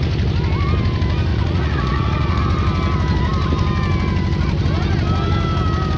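A boat engine running steadily with a fast low throb, with people's drawn-out calls and voices over it.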